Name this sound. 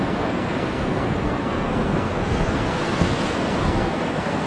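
river rapids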